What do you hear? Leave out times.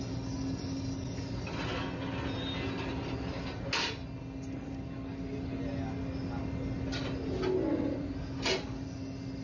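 A car ferry's engines running: a steady low drone with one steady humming note.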